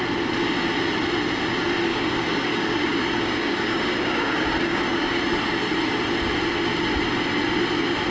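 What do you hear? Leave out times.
Steady hiss of analog television static (white noise).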